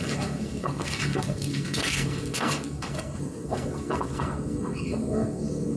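A rooster clucking softly as it pecks about, with scattered small scuffs, a short scraping noise and a sharp click around the middle.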